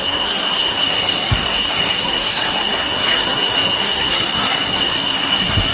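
Crickets trilling faintly and steadily in one unbroken high tone, with a few faint short high chirps in the middle and a handful of low thumps near the end.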